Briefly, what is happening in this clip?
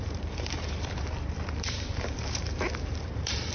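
Handling noise from hands working with small items and packaging: scattered sharp clicks and light rustles at irregular spacing, over a steady low hum.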